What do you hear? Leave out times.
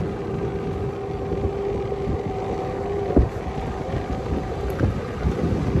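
Wind buffeting the microphone, a rough low rumble throughout.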